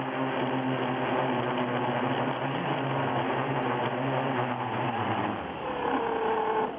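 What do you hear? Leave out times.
Onboard sound of a multirotor drone's electric motors and propellers, a loud, steady hum.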